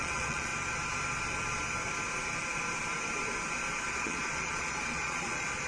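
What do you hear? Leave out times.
Kitamura Mycenter 2 CNC vertical machining center's table traversing on its axis: a steady whine of several high tones over a low hum from the axis drive.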